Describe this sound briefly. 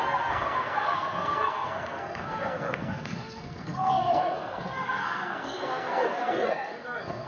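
Basketball dribbled on a hardwood gym floor, its bounces mixed with the voices of players and onlookers echoing in a large gymnasium.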